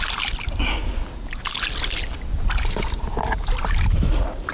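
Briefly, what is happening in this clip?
Shallow water splashing and sloshing in irregular swishes as a wading angler lowers a flathead into the water to release it and walks on through the shallows.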